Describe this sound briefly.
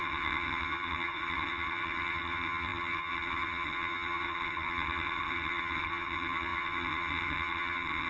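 BMW F800GS motorcycle's parallel-twin engine running at steady revs while the bike rolls down a grassy, gravelly trail, with no rise or fall in pitch.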